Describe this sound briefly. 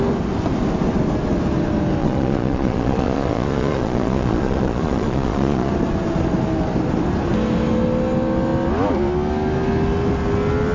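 Motorcycle engine heard from the rider's seat, pulling through the gears.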